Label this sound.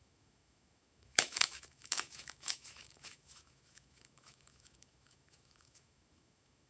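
slime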